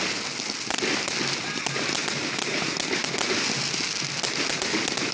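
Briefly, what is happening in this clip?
Aerial fireworks bursting in a dense, unbroken run of bangs and crackles.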